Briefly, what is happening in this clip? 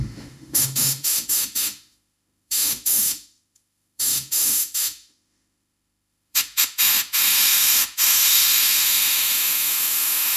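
Airbrush spraying paint in a light coat on the rim of lure eyes: a series of short hissing spurts.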